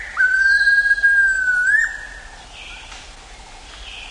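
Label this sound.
pitta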